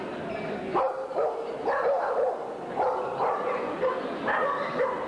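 A dog barking repeatedly, short barks coming every half second to a second from about half a second in.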